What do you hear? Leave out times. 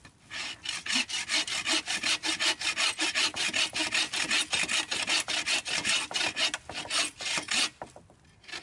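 Hand saw cutting through wood in quick, even back-and-forth strokes, with a couple of brief breaks.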